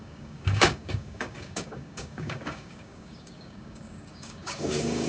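A knock and a few light clicks, like a door or cupboard being handled. Near the end, the boat's Jabsco Par Max 3 freshwater pump starts with a steady hum and water begins to rush as the shower is turned on for its first test.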